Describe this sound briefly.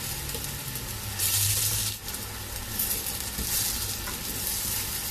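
Vegetable fritters sizzling quietly in hot shallow oil in a nonstick frying pan as they are turned.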